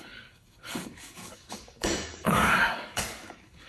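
Gloved hands handling a plastic motor-oil jug and twisting its cap off: two sharp plastic clicks about a second apart, with a short rustling scuff between them.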